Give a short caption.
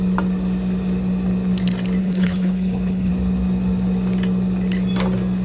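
Industrial sewing machine motor running with a steady, even hum while denim is stitched, with a few short sharp clicks scattered through it.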